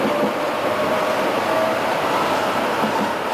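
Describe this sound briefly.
Tram running, heard from inside the passenger cabin: a steady rumble of wheels and body.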